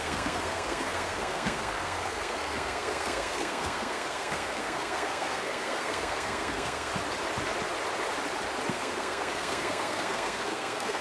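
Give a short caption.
Steady rushing of a flowing river close by.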